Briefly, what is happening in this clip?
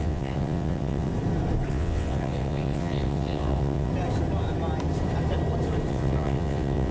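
Coach engine and road noise heard from inside the passenger cabin.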